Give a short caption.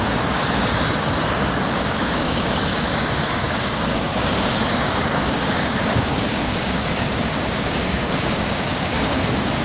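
Loud, steady rush of whitewater pouring from dam outlet pipes and churning over rocks in the river below.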